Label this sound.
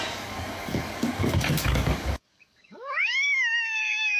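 cat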